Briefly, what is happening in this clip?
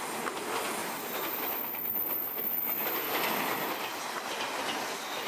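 381-series electric limited express train passing on a curve: wheels clattering over the rail joints, with a thin high squeal from the wheels in the curve.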